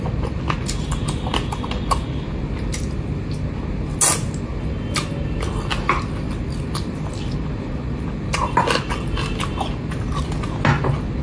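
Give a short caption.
Close-miked chewing and wet mouth sounds of a person eating rice and chicken curry by hand. Sharp clicks are scattered through.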